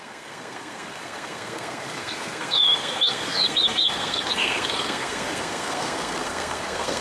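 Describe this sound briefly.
Steady hiss of flowing water that fades in from silence.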